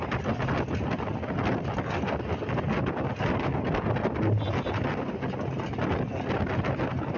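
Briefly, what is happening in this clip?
Wind rushing past a bus moving at highway speed and buffeting the microphone, over the bus's steady road and engine noise with a low hum.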